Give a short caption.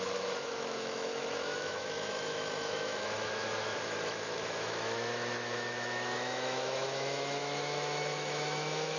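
Homemade turbocharger jet engine running: a turbine whine climbs slowly in pitch over a loud rushing noise and a low hum.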